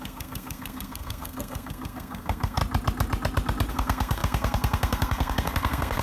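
Tractor engine running with a fast, even beat of about ten pulses a second, which comes in much louder about two and a half seconds in and keeps growing louder.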